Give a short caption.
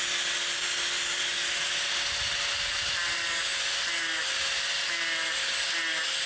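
Angle grinder with a 60-grit wheel running steadily while grinding the sides of a wooden walking-cane handle flat. Its whine holds one pitch that wavers slightly, with a lower hum that comes and goes.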